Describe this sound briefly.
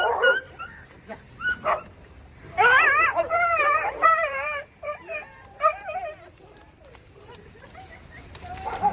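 Several street dogs yelping and whining at feeding time, with high, wavering cries.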